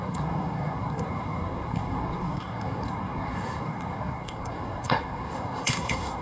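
Soft chewing of a mouthful of carbonara pasta, then a metal fork clinking against a ceramic plate a few times. The loudest clink comes about five seconds in, and two quick ones follow, before the sound cuts off.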